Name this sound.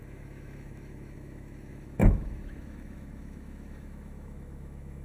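car trunk lid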